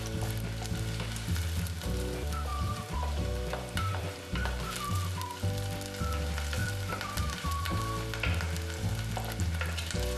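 Sliced shallots and curry leaves sizzling in hot coconut oil in an earthenware pot, stirred with a wooden spoon that knocks and scrapes against the pot now and then.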